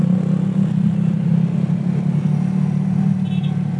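Motorcycle engine running steadily at cruising speed while riding, with road and wind noise.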